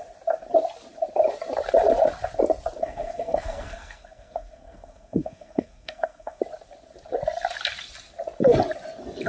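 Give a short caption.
Water gurgling and bubbling over an underwater camera.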